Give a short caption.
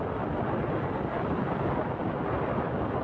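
Wind buffeting the microphone on a moving motorcycle, a steady loud rush of noise with the bike's running and road noise mixed in.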